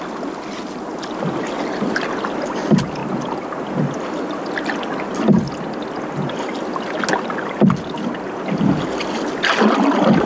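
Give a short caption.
Canoe paddling.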